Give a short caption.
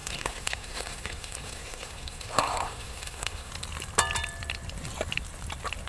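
Hot mustard oil sizzling steadily around fried bata fish in a metal kadai taken off the fire, with scrapes and a few sharp clinks of a metal spatula against the pan as the fish are lifted out.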